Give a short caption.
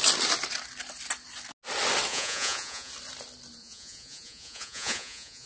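Bursts of rustling and crackling, like dry material being crumpled or pushed through, separated by quieter stretches.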